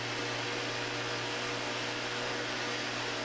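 Small engine of a vibrating concrete screed running steadily, a constant hum under an even hiss.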